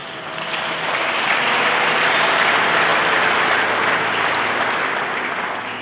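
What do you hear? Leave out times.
A large congregation applauding.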